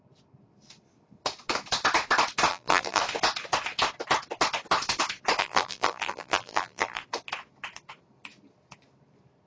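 A small group applauding: dense clapping breaks out about one and a half seconds in, holds for several seconds, then thins to a few scattered claps and dies away near the end.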